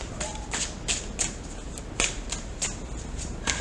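A tarot deck being shuffled by hand: a string of short, irregular card clicks, about three a second.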